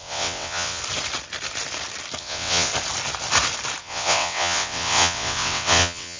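Thin clear plastic packaging bag crinkling as hands work it open and pull a silicone mold out of it: continuous rustling dotted with many sharp crackles.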